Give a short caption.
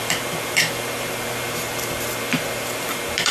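A spoon tapping and scraping against a ceramic bowl while cooked ground beef is spooned into a mound.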